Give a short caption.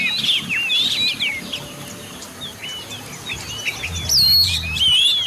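Oriental magpie-robin singing.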